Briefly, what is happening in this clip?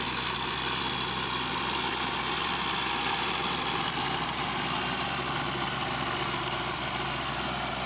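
Large diesel engine of farm machinery running steadily at an even speed, its pitch shifting slightly now and then.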